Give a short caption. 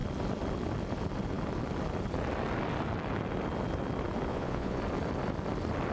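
Steady buzz of a DJI Phantom quadcopter's electric motors and propellers in flight, heard close up from the GoPro mounted on it, with wind rushing over the microphone.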